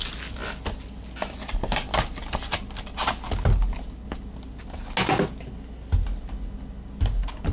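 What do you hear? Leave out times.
Baseball card packaging being torn open and handled: wrappers ripping and crinkling, with scattered clicks and taps of packs and cards.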